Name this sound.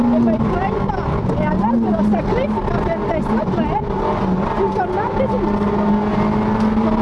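rally car engine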